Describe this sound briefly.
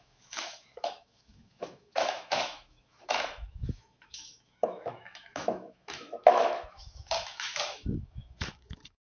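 Clear plastic wrap being slit and peeled off a plastic compartment organizer tray, crinkling and rustling in irregular bursts.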